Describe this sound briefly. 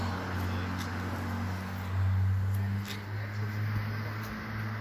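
Metal knocks and clunks from the aluminium trailer's doors and compartments being handled.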